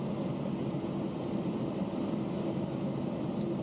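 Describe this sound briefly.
Steady cabin drone of an Airbus A320 taxiing, its CFM56 jet engines at idle.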